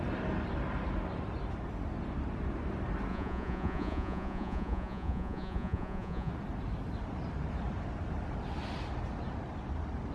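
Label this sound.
background rumble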